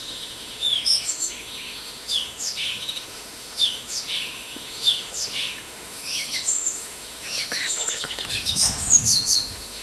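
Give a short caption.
Several songbirds singing at once: many short chirps, whistles and trills overlapping, with no pause.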